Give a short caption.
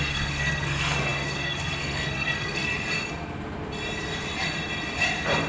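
A steady, high-pitched metallic squeal runs on under several clanks and knocks from the metal multi-gym station as its seat and pec-deck arms are handled and worked.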